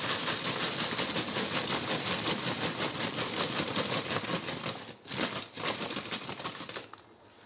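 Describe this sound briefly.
Paper shake-shake bag of seasoned fries rustling and crinkling loudly as it is shaken and tipped out over a frying pan.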